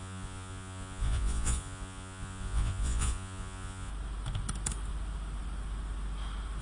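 Computer mouse clicks in three quick groups, as segments are selected and removed one by one, over a steady low hum.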